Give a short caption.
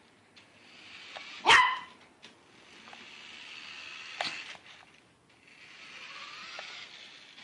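Yorkshire terrier barking at a toy.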